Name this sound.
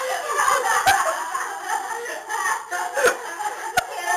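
laughter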